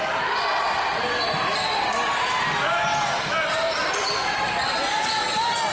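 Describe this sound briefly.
Indoor basketball game: many voices of players and spectators calling out over one another in an echoing gym, with a basketball bouncing on the hardwood floor.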